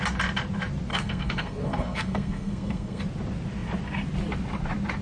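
Light, irregular clicks and taps of hands handling a wooden tabletop box easel and the canvas panel on its ledge, over a steady low hum.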